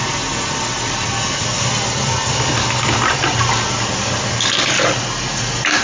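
Toilet water running steadily into the bowl as it refills, with a few short splashes and knocks of plastic eggs as a hand stirs them in the water, the loudest about five and a half seconds in.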